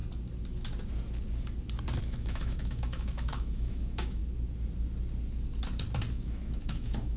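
Computer keyboard being typed on: irregular runs of quick key clicks with short pauses between them, over a steady low hum.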